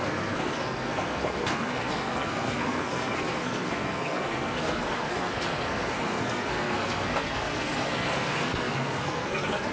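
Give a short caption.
Heavy rain falling steadily, an even, dense patter of drops.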